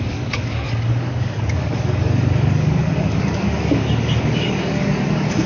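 Intercity coach's diesel engine idling at a roadside stop, a steady low hum, with street traffic passing.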